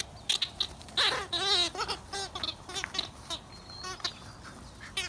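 Puppies playing, with short whining yips and squeals, the clearest about one and a half seconds in, over small scuffling clicks.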